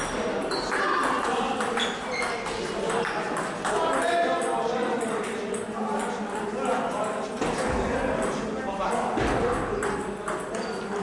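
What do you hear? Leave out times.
Table tennis balls clicking off paddles and the table in quick rallies, with sharp ball strikes from the near table and from other tables in the hall.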